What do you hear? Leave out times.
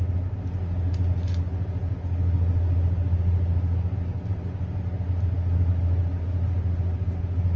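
A steady low hum.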